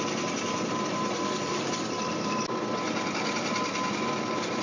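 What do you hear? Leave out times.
Drill press running with a steady motor whine while drilling into wood.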